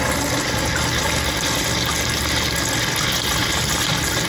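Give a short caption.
Zurn sensor-operated flushometer flushing a porcelain urinal.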